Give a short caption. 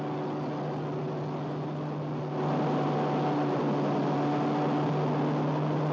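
Loud, steady drone of a heavy engine idling, a fixed low hum over a broad noisy din.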